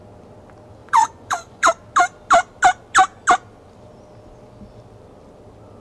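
Turkey calling: a run of eight loud, sharp notes, each dropping steeply in pitch, about three a second.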